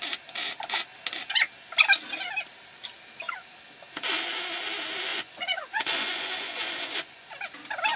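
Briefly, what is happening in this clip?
MIG welding arc from a Stel Iron MIG 221p crackling and hissing in a series of tack welds and short beads, each burst starting and stopping abruptly with short pauses between.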